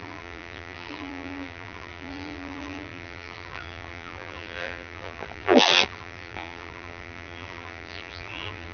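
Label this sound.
sneeze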